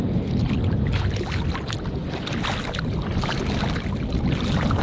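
Wind buffeting the microphone with a steady low rumble, while water splashes and sloshes irregularly as feet wade through shallow water.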